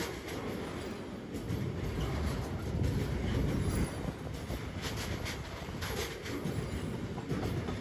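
Freight train's tank wagons rolling past, steel wheels rumbling with repeated clicks over the rail joints. A flat wagon loaded with wheelsets comes past near the end.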